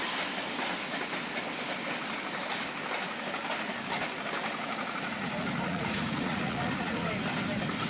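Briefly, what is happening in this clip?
Southern Railway Battle of Britain class 4-6-2 No. 34067 Tangmere, a three-cylinder steam locomotive, passing close by with a steady hiss of steam.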